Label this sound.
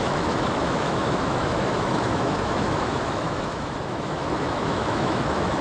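river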